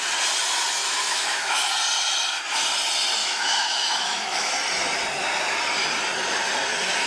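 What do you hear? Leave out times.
Furka rack-railway steam locomotive B.F.D. 9 standing and venting steam, a loud, steady hiss with no exhaust beats.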